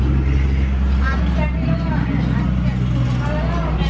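A steady low machine hum, with indistinct voices talking over it partway through.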